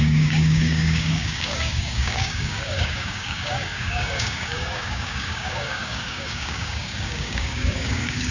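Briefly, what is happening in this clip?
Outdoor ambience: wind rumbling on the phone's microphone, with faint voices in the distance.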